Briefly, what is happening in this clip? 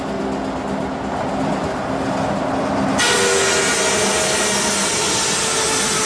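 Water-powered circular saw: the saw and its drive run with a steady hum.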